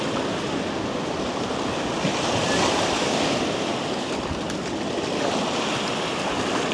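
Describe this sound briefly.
Ocean surf: waves breaking and washing up the beach in a continuous rush.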